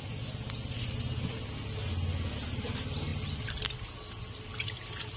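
Small birds chirping in quick runs of short, high, falling notes, over a low rumble that drops away about three and a half seconds in; a single sharp click comes just after the rumble stops.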